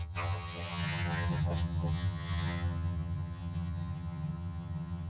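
1965 Pontiac GTO's 389 V8 cranked on the starter and catching about a second in, revved unevenly for a couple of seconds, then settling into a steady idle.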